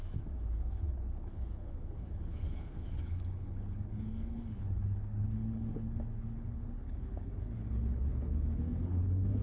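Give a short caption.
Car engine and road rumble heard from inside the cabin: a low steady rumble while held in traffic.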